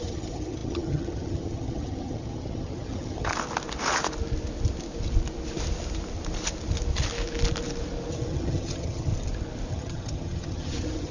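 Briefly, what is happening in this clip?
Rustling and crinkling of dry tinder and thin kindling sticks being handled and stacked on a fire lay, with scattered light clicks and snaps.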